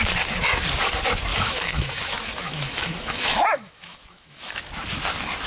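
Dogs romping through dry grass with a lot of rustling and scuffling, and one loud dog bark a little under three and a half seconds in. The bark is followed by a brief hush.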